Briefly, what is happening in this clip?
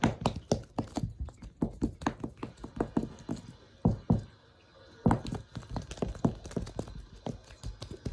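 Knocks, thunks and runs of fast clicking from an electric flying-bird cat toy as a kitten bats and grabs the bird on a wooden floor.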